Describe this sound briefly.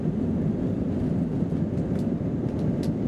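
Airbus A319 jet engines heard from inside the cabin during the takeoff roll.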